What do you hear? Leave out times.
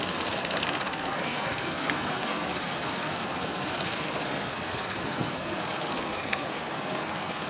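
Engines of several outrigger fishing boats running at speed together, a steady rapid knocking, mixed with the rush of water from their wakes.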